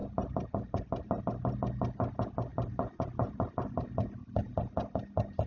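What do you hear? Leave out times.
Felt-tip marker tapping dots onto paper held against a drawing board.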